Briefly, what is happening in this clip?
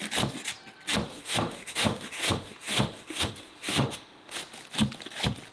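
Handheld cabbage shredder drawn repeatedly across a half head of white cabbage, slicing off fine shreds onto a wooden board.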